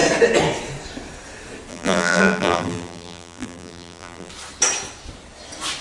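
A man coughing in three short, sudden bursts, about two seconds apart.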